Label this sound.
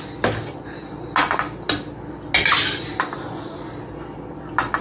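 spatula on wok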